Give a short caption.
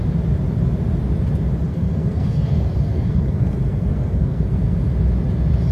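Cabin noise of an Embraer ERJ-175 landing: a steady rumble of engines and airflow on final approach.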